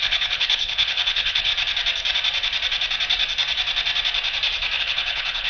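Insects chirping: a steady high-pitched trill made of fast, even pulses.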